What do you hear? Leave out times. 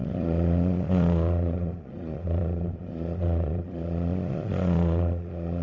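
1965 Ford Custom's engine through dual straight pipes, idling steadily.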